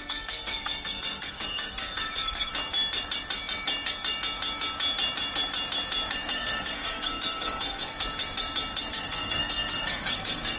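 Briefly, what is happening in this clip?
Level-crossing warning bell ringing fast and steadily, starting suddenly as the crossing activates for an approaching train.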